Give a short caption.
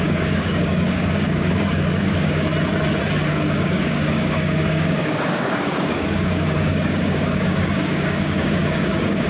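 A steady low engine drone.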